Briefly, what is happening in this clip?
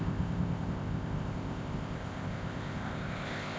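Steady road-traffic noise on a street.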